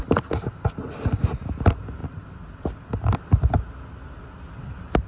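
Hurricane rain squall heard from inside a car: a steady hiss of wind and rain, broken by gusty rumbles on the microphone and irregular sharp taps and knocks. These come in two clusters in the first two-thirds, with one more knock near the end.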